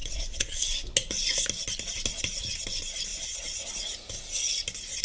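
A metal fork stirring and scraping a thick mixture of ground cashews and coconut milk in a ceramic mixing bowl, with many quick, irregular clicks of the fork against the bowl.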